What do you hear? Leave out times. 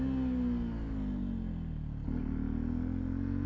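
2022 Benelli TNT 125's air-cooled 125cc single-cylinder engine through its stock Euro5 exhaust, pulling up through the gears: the note rises and drops sharply at each shift.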